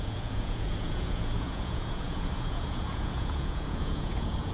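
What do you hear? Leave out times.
Steady city street noise: a constant low rumble of road traffic, with a steady high-pitched hum running through it.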